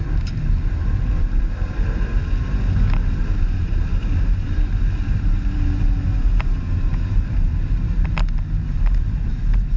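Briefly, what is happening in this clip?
Car driving: a steady low engine and road rumble.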